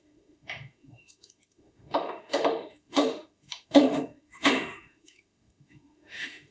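Nylon cable ties being pulled tight around power cords: faint clicks, then about five short rasping strokes in quick succession, and a couple of fainter ones near the end.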